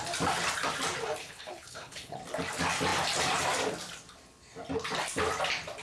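Water splashing and sloshing in a baby's bathtub as the baby is washed, in two stretches with a short lull about four seconds in.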